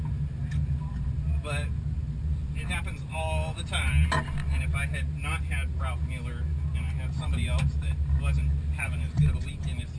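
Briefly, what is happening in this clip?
Drag car's engine idling steadily, heard from inside the cabin.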